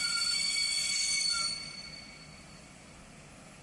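Passenger train hauled by an EP09 electric locomotive braking into a station platform: a high, steady squeal of wheels and brakes, several shrill tones at once, that stops about one and a half seconds in. A quieter steady background noise remains after it.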